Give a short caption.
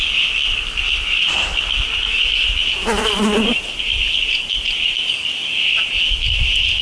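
Rainforest insect chorus.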